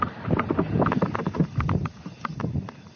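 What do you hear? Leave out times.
Mountain bike clattering down a rough dirt singletrack: a continuous run of irregular knocks and rattles from the frame, chain and tyres jolting over the bumps.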